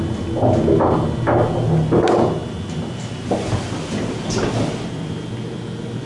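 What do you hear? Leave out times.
ThyssenKrupp hydraulic elevator car descending with a steady hum and a faint high whine.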